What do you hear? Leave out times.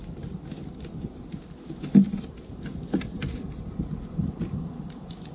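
Small birds feeding right at the microphone: a scattered patter of taps and clicks from beaks and feet on the feeder and seed.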